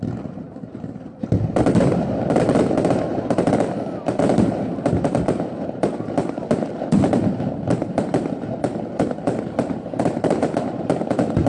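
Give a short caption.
Fireworks display.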